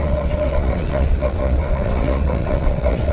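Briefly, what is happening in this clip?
A diesel work locomotive towing new R211 subway cars rolls along elevated track with a steady rumble and clicks of the wheels over rail joints.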